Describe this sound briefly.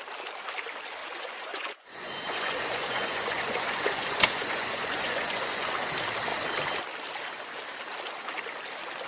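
Rushing water of a rocky stream running over stones and small cascades, a steady rush.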